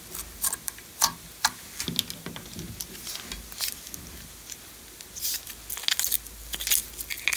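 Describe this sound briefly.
Hands handling and pulling slime: sticky tearing and crackling with irregular sharp clicks and pops.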